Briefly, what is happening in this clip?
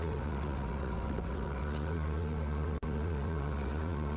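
Bulldozer's diesel engine running at a steady, unchanging throttle.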